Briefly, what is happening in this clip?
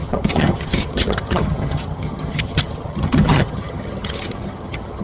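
A small hatchback's boot being opened and searched.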